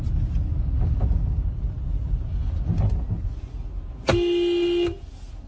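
Low rumble of a car, heard from inside the cabin, then a single car horn blast a little over three and a half seconds in, a steady tone held for under a second before it cuts off.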